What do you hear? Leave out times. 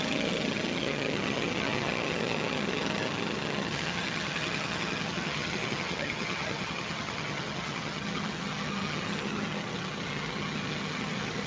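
Auto-rickshaw engines running as the three-wheelers push through flood water, with water splashing and rushing around the wheels.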